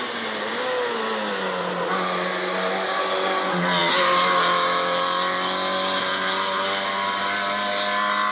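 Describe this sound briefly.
Small hatchback hillclimb race car driven flat out up a mountain road, its engine revving higher as it approaches.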